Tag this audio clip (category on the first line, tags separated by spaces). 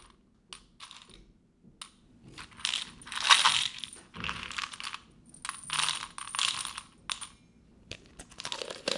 Sound effects > Objects / House appliances
thumb-tacks rattling tub pins plastic-tub rattle shake thumbtacks shaking drawing-pins stationery small-items